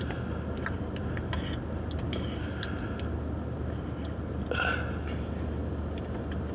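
Steady low hum of a car's interior, with faint clicks and smacks of a small child's mouth chewing a sour snack, and one brief voice sound about five seconds in.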